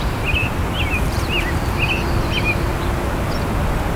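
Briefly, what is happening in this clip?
Steady rushing of a river in the background.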